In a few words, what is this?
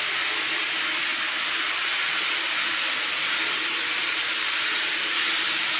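model train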